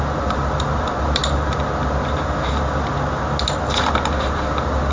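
A few light clicks from a computer mouse and keyboard: one about one and a half seconds in, then a small cluster near four seconds, over a steady low hum.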